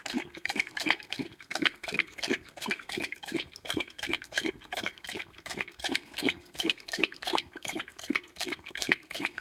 Large Dog Drinking
Male labrador retriever drinking water without panting.
drinking, lap, Dog